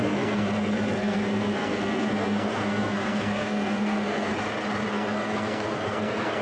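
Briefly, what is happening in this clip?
Two-stroke outboard engines of racing powerboats running at speed, a steady, unbroken engine drone.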